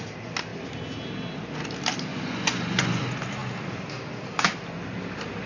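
A handful of short, sharp plastic clicks and taps, the loudest a little past halfway, from a replacement Lenovo G580 laptop keyboard being handled and seated: its ribbon cable latched and its top edge pressed into the palm rest. A steady low hum sits underneath.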